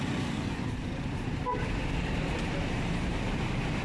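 City street traffic: a steady low rumble of passing cars and motorcycles, with one short vehicle-horn toot a little over one and a half seconds in.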